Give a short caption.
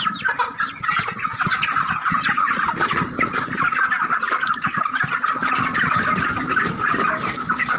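A large flock of broiler chickens calling continuously: a dense chatter of many overlapping short clucks.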